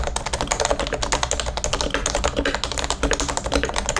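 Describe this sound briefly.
Fast, continuous typing on a Topre Realforce 86U keyboard with variable-weight Topre switches (rubber domes over springs), unlubed housings and lubed stabilizers.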